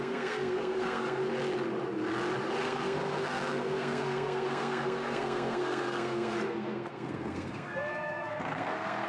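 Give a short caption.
Monster truck engines revving hard. First comes a high engine note held steady as a truck spins donuts.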